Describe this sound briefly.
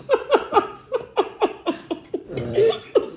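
A woman laughing hard.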